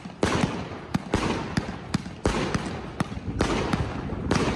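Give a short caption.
A multi-shot firework cake, the Enigma CIG5008 with 186 shots from 20, 30 and 45 mm tubes, firing shot after shot in quick succession: sharp launch thumps and bursting stars with crackle.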